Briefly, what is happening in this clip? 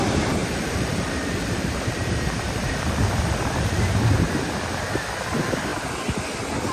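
Ocean surf breaking and washing up a sandy beach, a steady rushing wash, with wind buffeting the microphone in a low rumble.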